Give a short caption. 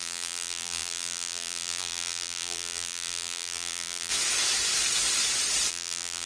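Rohu fish steaks sizzling steadily as they shallow-fry in hot oil, with a spatula scraping the pan a couple of times as the pieces are moved.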